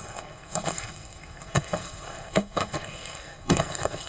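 A long-handled hoe chopping into wet mud at the edge of a flooded irrigation furrow: about five sharp, irregular strikes roughly a second apart, the loudest near the end. The mud is being shifted to steer irrigation water into the crop.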